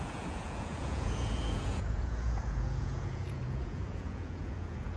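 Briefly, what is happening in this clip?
Outdoor ambient noise.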